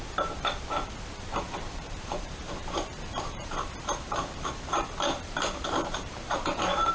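Irregular light metallic clicks and clinks of a spark-plug tool and plug being fitted and turned by hand down the recessed plug wells of a 1988 Kawasaki ZX-10's engine, with more of them in the second half.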